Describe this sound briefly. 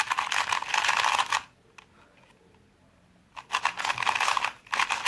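Plastic 2x2 puzzle cube being turned fast by hand: runs of rapid plastic clicking and clacking as the layers turn. The runs are separated by short single turns and pauses with almost nothing to hear.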